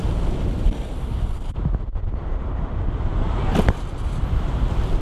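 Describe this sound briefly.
Wind buffeting the microphone over the rasp of a snowboard carving across packed snow.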